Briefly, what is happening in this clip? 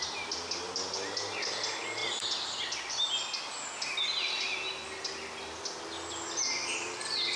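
A woodland spring dawn-chorus-style mix of several songbirds singing at once, short overlapping chirps and warbled phrases.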